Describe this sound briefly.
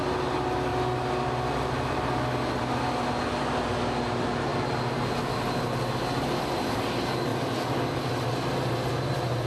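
Metra diesel locomotive's engine running with a steady drone as the commuter train moves along the platform track and draws away.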